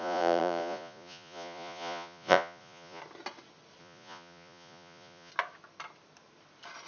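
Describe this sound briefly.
Close-up handling of a small metal tin with long fingernails.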